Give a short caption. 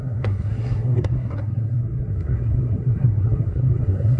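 Car driving: a steady low rumble of engine and tyre noise, with a few scattered knocks and rattles from the rough, potholed dirt road.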